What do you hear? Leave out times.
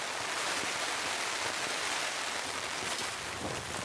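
Heavy rain falling steadily on the tent and the tarp stretched over it.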